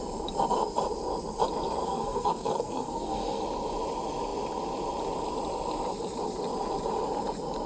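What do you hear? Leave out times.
Small handheld butane micro torch burning steadily.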